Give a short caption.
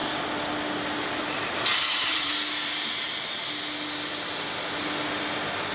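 Freight train hauled by WAG-7 and WAG-9 electric locomotives passing, growing louder as the locomotives draw near, with the rumble of wheels and wagons and a low hum that keeps breaking off.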